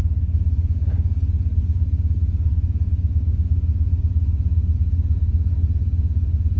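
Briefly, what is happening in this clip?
Van engine idling steadily while stopped, heard from inside the cab as an even low hum.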